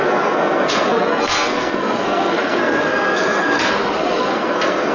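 Car assembly line machinery running: a steady mechanical din broken by three sharp metallic clacks, with a faint thin whine for about a second in the middle.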